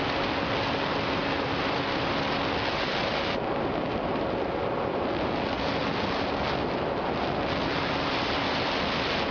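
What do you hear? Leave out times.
Airflow rushing over the onboard camera of a SkyWalker 1900 FPV plane in flight, with the faint steady hum of its electric motor and propeller underneath.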